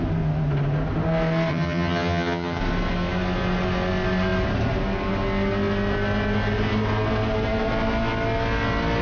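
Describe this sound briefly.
Spec Miata race car's four-cylinder engine pulling hard, its pitch climbing slowly under load.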